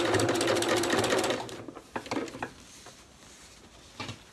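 Janome electric sewing machine stitching at speed: a fast, even needle clatter over the motor's hum, stopping about one and a half seconds in. A few faint clicks follow.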